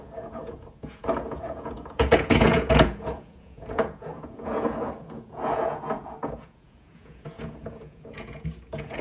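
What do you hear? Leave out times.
Lego Technic plastic pieces clicking and clattering as hands pull apart and refold a jet model into a wheeled vehicle.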